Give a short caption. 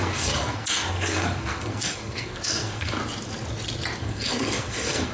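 Fingers mixing and scooping rice and dal on large metal plates: irregular scrapes and clicks of hands and food against the metal, scattered through the whole stretch.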